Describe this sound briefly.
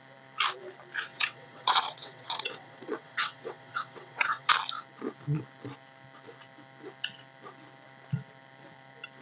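Close-up eating sounds: crunching bites of fried papad and chewing, with lip and finger sounds from eating rice by hand.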